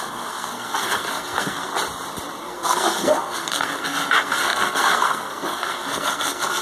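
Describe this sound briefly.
Crepe paper rustling and crinkling as a large folded sheet is opened out and smoothed by hand.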